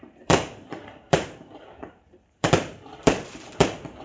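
Aerial fireworks shells bursting: five sharp bangs, each trailing off in a short echo. There are two bangs in the first half, a brief gap, then three more in quick succession about half a second apart.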